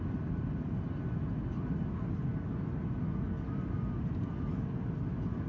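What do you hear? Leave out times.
Steady roar of a Boeing 737-800's CFM56-7B engines and airflow, heard inside the cabin in flight, with a faint steady hum above it.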